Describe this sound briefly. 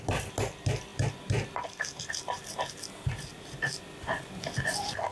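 Stone pestle pounding and grinding chillies, garlic and candlenuts into a spice paste in a stone mortar.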